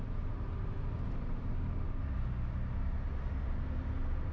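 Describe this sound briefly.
Heavy-duty tow truck's diesel engine running under load while towing a loaded chip truck, heard from inside the cab.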